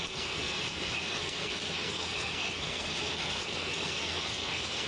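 Workshop machinery running: a steady, dense mechanical clatter with a low hum underneath.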